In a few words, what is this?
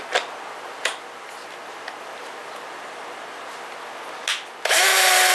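cordless drill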